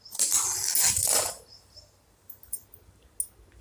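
Large tailor's scissors snipping through layered suit fabric and its lining, a quick run of cuts and cloth rustle in the first second and a half. Faint ticks follow, and a sharp click near the end as the metal scissors are laid on the marble floor.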